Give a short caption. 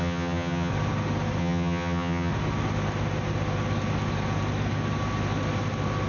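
1998 New Flyer D40LF transit bus under way, heard from on board: its Cummins ISC inline-six diesel running steadily under road noise, a deep even drone with a faint steady whine above it.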